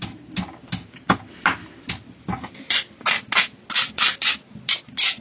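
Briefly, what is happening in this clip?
Spice paste being ground by hand on a flat stone slab.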